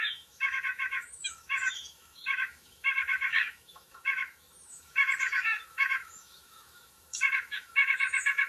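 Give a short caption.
White-breasted nuthatch calling.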